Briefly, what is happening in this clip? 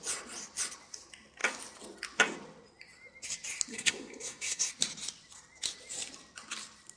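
Felt-tip marker drawing on folded origami paper in short, faint scratchy strokes, with light rustling of the paper being turned and a couple of sharp taps.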